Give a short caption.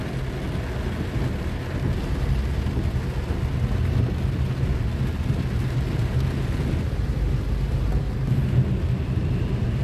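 Steady low rumble inside a car's cabin as it drives on a rain-soaked road: engine and tyre noise, with a fainter hiss of rain and spray over it.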